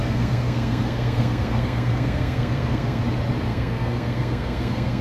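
Steady low mechanical hum with a soft, even hiss.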